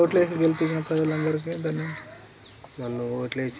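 A man talking into a microphone, with a pause a little past the middle, while small birds chirp in the background.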